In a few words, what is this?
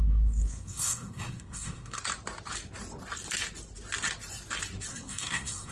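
seasoning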